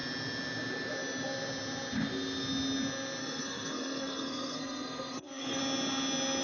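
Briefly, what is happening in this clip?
CNC router spindle running with a steady whine while its pointed engraving bit cuts into a clear acrylic sheet.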